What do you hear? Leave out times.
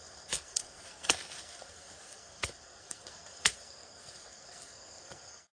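Steady chirring of insects with thin high tones behind.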